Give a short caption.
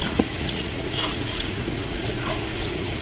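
A person chewing a mouthful of chicken close to the microphone: soft smacking and small wet clicks.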